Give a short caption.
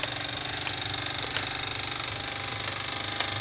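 Mamod toy steam roller's small steam engine running steadily, driving line shafts of Mamod workshop models through spring belts and a Meccano sprocket and chain. A steady whirr of the turning shafts and pulleys.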